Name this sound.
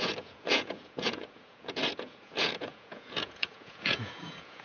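ratchet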